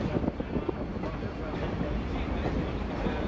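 Steady rumble and clatter of a passenger car riding over the rails in a moving steam-hauled train, heard from inside the open-sided car.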